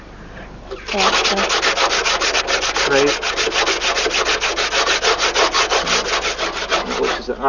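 Rapid back-and-forth rubbing of a gloved hand on the charred metal of a burnt-out Peugeot 106's offside front wing, scrubbing off soot to bring up the stamped chassis number. The rubbing starts about a second in and goes at about six or seven strokes a second.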